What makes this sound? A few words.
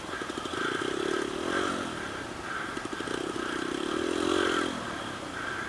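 motorcycle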